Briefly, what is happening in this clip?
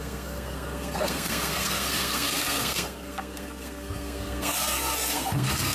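Tracked forestry harvester working a log: a steady low diesel drone under loud rushing machine noise from the engine and hydraulics.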